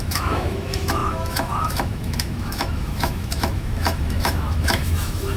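Metal hand tool clicking against the battery terminal screws of a UPS battery pack as they are worked loose: a series of sharp, irregular clicks, two or three a second.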